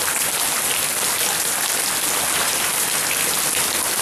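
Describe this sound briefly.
Heavy rain falling steadily, a dense hiss with many sharp individual drop hits.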